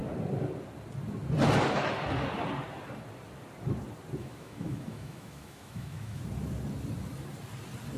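Thunder over steady rain: a loud clap rumbling away, then a second sharp crack about one and a half seconds in that rolls off over the next second or so, followed by softer low rumbles.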